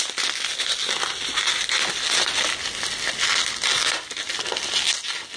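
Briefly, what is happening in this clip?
Plastic bubble-wrap packaging being unwrapped by hand: irregular crinkling and crackling with a few louder snaps and short pauses.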